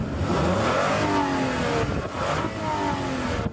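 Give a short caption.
A 2006 Toyota Mark X 250G's 2.5-litre V6 being revved while stationary, heard from the rear of the car: the engine note rises and falls back several times, with short drops toward idle between the blips.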